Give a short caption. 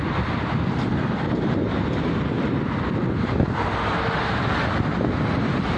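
Steady traffic noise from a busy highway, with wind on the microphone.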